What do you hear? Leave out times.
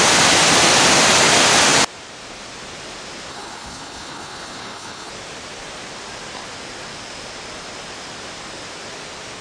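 Rushing water of a small rainforest waterfall, a loud steady roar.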